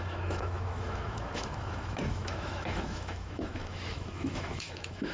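Footsteps and a few irregular light knocks and clicks over a steady low rumble.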